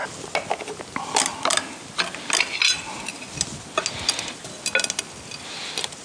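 Irregular light metallic clicks and taps of hand tools and loose bolts against a Yamaha F225 outboard's aluminium cylinder head and exhaust plate as the plate is worked loose. The sharpest clicks fall between about one and two and a half seconds in.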